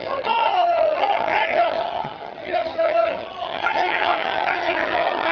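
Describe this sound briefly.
Fight crowd shouting and cheering, many voices overlapping without a break, with a few dull thumps in the mix.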